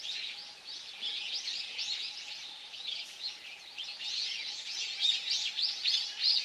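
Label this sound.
birds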